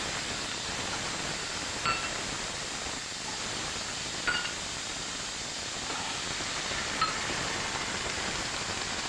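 Vegetables sizzling steadily as they fry in ghee in a frying pan, with three short, ringing metallic clinks a couple of seconds apart.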